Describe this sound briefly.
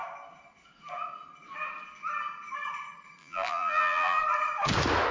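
Beagles baying on a snowshoe hare's trail in short broken calls.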